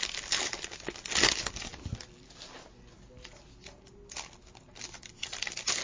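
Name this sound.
card pack wrapper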